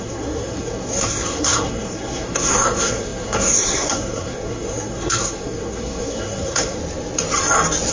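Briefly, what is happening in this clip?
Steel spatula scraping and clinking against a black iron kadai as pressure-cooked mutton pieces are stirred into a thick masala, with a low sizzle underneath.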